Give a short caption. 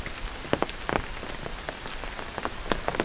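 Steady rain falling, with many single drops tapping close by and a few denser clusters of louder drips.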